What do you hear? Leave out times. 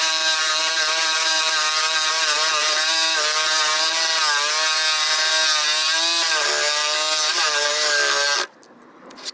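Corded jigsaw with a 10-inch wood blade sawing through a thick timber beam, its motor whine wavering in pitch as the blade loads up in the wood.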